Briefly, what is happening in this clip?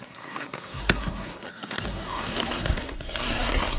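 Crunches and sharp clicks of a high-altitude climber's crampons and gear on steep ice, mixed with jacket rustle.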